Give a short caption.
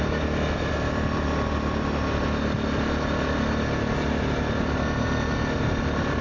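ATV engine running steadily under way, heard close up from the machine itself.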